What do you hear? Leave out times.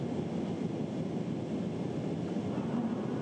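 Airliner cabin noise in flight: a steady rush of engine and airflow noise.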